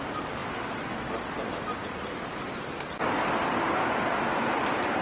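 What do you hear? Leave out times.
Steady city road-traffic noise at a tram-line intersection.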